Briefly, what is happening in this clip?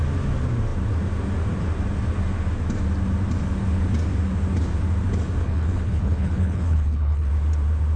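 Car engine and road noise while driving, a steady low drone heard from inside the moving car.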